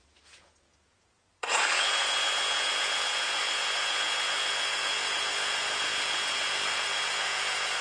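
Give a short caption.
20-volt DeWalt DCS382 XR cordless reciprocating saw running as it cuts through a cardboard carpet tube, with a steady high whine over the blade noise.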